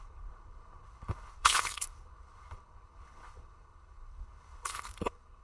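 Paint being smeared by hand across a wall: soft swishes about once a second, with two louder sudden swishes about three seconds apart.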